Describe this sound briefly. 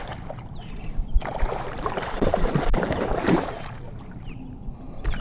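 Water splashing around a fishing kayak in three surges, over a low steady rumble.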